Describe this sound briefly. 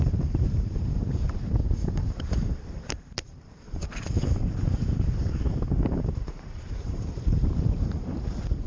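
Strong wind buffeting the microphone aboard a Hobie 20 sailing catamaran under way, a heavy low rumble.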